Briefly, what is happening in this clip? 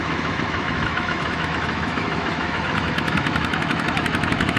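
Kubota RT155 walking tractor's single-cylinder diesel engine running under load as it pulls a loaded trailer.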